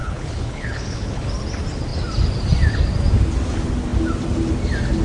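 Small birds chirping in short, falling notes about once a second, with a higher thin trill in the middle, over a rumble of wind on the microphone. A faint steady hum comes in near the end, and the sound changes abruptly just before the end.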